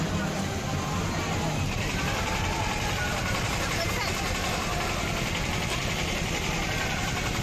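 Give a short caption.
Busy outdoor festival-ground din.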